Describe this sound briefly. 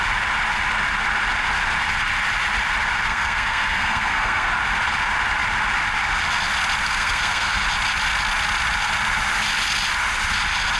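Loud, steady rush of freefall wind buffeting a helmet-mounted GoPro, with a low rumble beneath.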